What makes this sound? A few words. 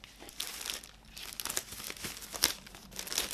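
shrink wrap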